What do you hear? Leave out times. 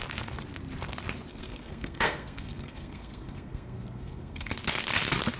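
Hands squeezing and crumbling blocks of dyed gym chalk into powder: crisp crunching and crackling in repeated bursts, with a few single sharp snaps as pieces break.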